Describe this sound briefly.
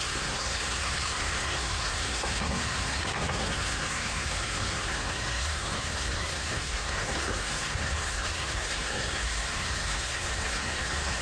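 Tilapia fillets frying in butter in a pan, a steady sizzle.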